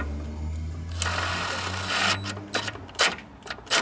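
Hand ratchet clicking as a sensor is tightened in a car's engine bay, with a rasping run of clicks in the middle and a few separate sharp clicks near the end, under a low steady hum.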